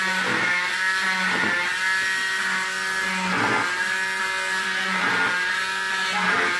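Electric oscillating cast saw running with a steady whine, broken every second or two by short rougher moments as it works through the cast.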